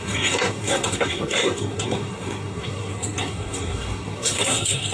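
Table knife cutting and scraping through a crisp toasted sandwich on a ceramic plate: several crunchy scrapes and clicks in the first couple of seconds, then a brief clatter near the end.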